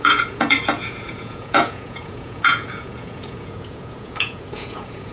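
Metal spoon clinking and scraping against a china plate, scooping up the last of the food: a quick string of sharp clinks with a short ring over the first three seconds, then one fainter clink near the end.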